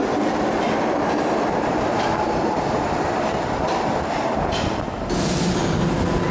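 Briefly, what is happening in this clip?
Lisbon Metro electric train pulling out of an underground station.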